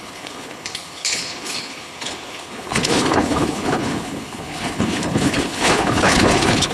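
A caver's oversuit and gear rustling and scraping against the rock as he crouches and squeezes into a narrow rift, with sharp clicks and knocks of gear and boots on stone. Only scattered clicks at first, turning into steady scraping and clattering about two and a half seconds in.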